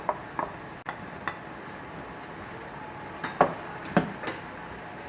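Wooden spatula stirring chopped onion and tomato in a nonstick frying pan, its edge knocking and scraping the pan in a few sharp, irregular clicks, loudest about three and a half and four seconds in.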